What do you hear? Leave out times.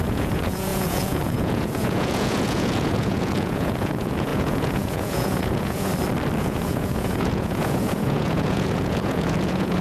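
DJI Phantom quadcopter's motors and propellers buzzing steadily close to the camera, the pitch sagging and rising again as the motors change speed, with wind noise on the microphone.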